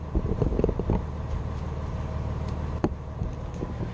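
Steady low mechanical drone from the motorhome's running machinery, with several knocks and bumps from the camera being handled, most in the first second and one sharp knock at about three seconds.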